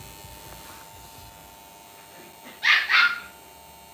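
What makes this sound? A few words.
dog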